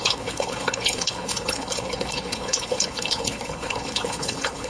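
Dry ice bubbling in a glass of soapy water: a steady fizzing with many irregular little pops as the gas foams up through the dish-soap water.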